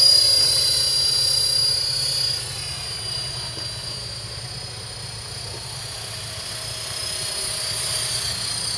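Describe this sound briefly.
KDS 450 electric RC helicopter in flight: a high-pitched whine from its motor and rotor gearing over the whirr of the blades, wandering up and down in pitch as it manoeuvres.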